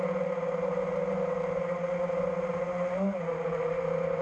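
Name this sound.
drone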